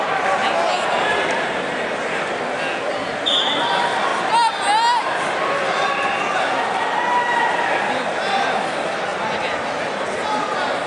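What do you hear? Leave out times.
Spectators talking and shouting over one another, echoing in a large gymnasium during a wrestling bout.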